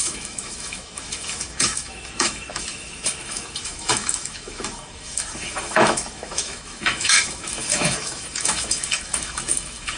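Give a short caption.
Wet eating sounds: hands squishing through rice on steel platters and mouths chewing, with scattered sharp clicks and clinks against the steel plates. A few louder knocks stand out.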